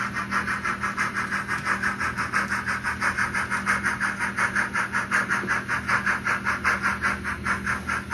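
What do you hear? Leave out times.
Sound decoder of an N scale Athearn Union Pacific Challenger model (ESU LokSound V5 micro with the UP Challenger steam sound file) playing rapid steam exhaust chuffs through its tiny speaker.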